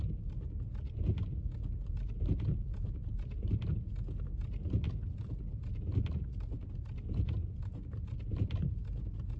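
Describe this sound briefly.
Car cabin noise while driving on a snow-covered road: a steady low rumble of tyres and engine.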